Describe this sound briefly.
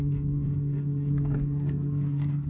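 Bow-mounted electric trolling motor running with a steady hum, with scattered faint clicks over it.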